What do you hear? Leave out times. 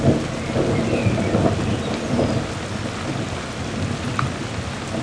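Thunder rumbling over steady rain.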